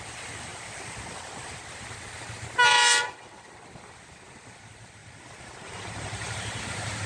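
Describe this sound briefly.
Sri Lanka Railways Class M11 diesel locomotive (EMD WDG-4D type) approaching.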